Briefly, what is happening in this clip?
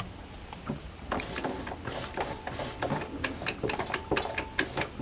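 Jaguar portable sewing machine's exposed internal mechanism running.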